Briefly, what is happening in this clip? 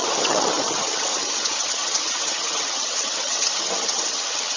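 Steady rain hissing, with a thunderclap from a lightning strike about a kilometre away.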